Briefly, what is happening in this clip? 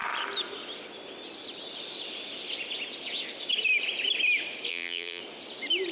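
Woodland chorus of small songbirds.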